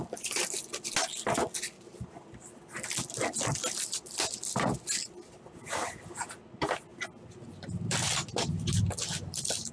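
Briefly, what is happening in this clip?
Clear plastic shrink wrap crinkling and a cardboard trading-card box being handled and opened, making irregular crackles, clicks and rustles with short quiet gaps between them.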